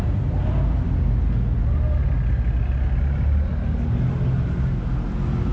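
A car running, with engine and road noise as a steady low rumble.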